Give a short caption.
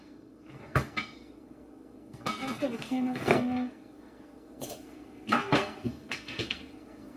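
Metal kitchen utensils and cutlery clinking and clattering against one another and the drawer as they are laid into a kitchen drawer, in many irregular clinks with short pauses between.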